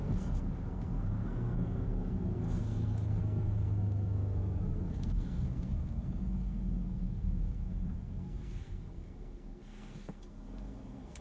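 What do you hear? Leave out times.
The 2018 Land Rover Discovery's turbodiesel six-cylinder under way, heard from inside the cabin: a low, steady engine drone over tyre and road noise.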